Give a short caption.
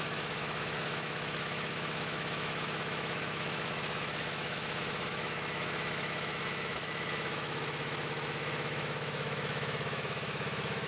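A 1985 Wood-Mizer LT-30 portable band sawmill running: its engine runs steadily, with a thin high whine over it through most of the stretch.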